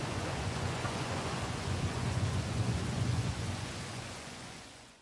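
Steady rain falling, an even hiss that fades out near the end.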